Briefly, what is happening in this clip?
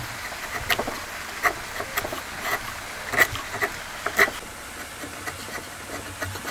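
Wide hand chisel paring end grain of a hardwood dovetail: short scraping cuts with sharp little clicks as shavings come off.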